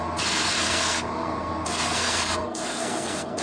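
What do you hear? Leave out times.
A 0.3 mm double-action airbrush spraying thinned lacquer paint at about 18 psi.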